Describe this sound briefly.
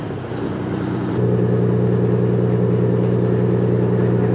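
Heavy vehicle engines idling with a steady low hum.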